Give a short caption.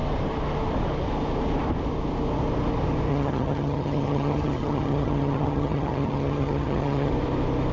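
Yamaha XSR125's single-cylinder 125 cc four-stroke engine running at steady revs while the bike is ridden.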